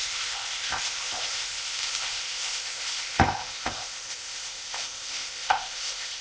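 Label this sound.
frying pan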